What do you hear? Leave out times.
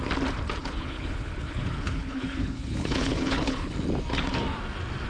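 Hardtail mountain bike rolling over stone paving and cobbles.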